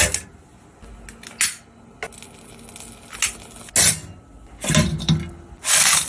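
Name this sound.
tabletop objects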